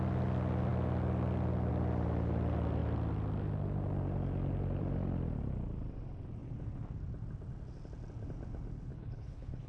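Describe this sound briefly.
Paramotor engine and propeller running steadily in flight, heard from the pilot's seat with wind rush on the microphone.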